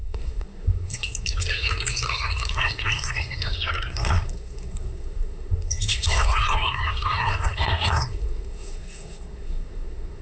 Glasses being put on a table, followed by two drinks being poured. Recorded in my house on an AT2020.
liquid, drink, cocktail